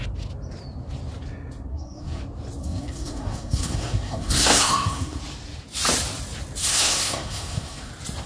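Rake scraping across paving, dragging pruned leaves and twigs: three loud strokes in the second half.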